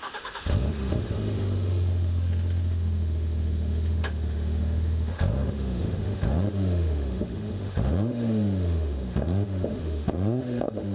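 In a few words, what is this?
car engine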